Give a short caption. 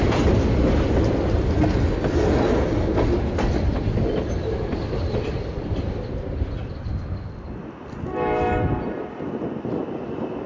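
Covered hopper and tank cars of a freight train rolling past: steady wheel-and-rail noise.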